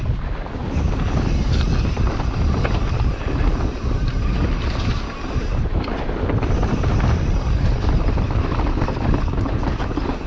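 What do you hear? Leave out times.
Wind buffeting the microphone and a mountain bike's knobby tyres rolling fast over a dirt trail, with frequent knocks and rattles from the bike.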